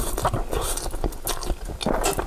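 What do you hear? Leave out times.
Close-miked eating sounds: a man slurping in and chewing soft stir-fried chow mein noodles, with many irregular wet smacks and clicks of the mouth.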